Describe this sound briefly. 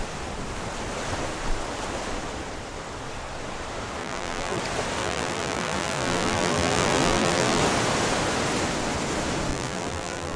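Ocean surf breaking and washing over a rocky shoreline, rising and falling in three slow surges.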